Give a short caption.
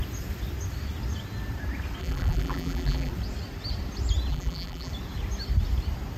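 Wind rumbling on the microphone in gusts, with a few short, high bird calls, about five, heard now and then over a pond.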